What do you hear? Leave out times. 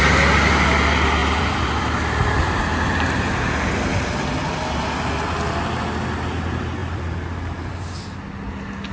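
Fire engine's diesel engine pulling away and accelerating.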